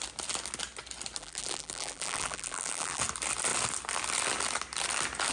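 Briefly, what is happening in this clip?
Plastic bag of diamond painting drill packets crinkling and rustling as it is handled, in an irregular run of crackles.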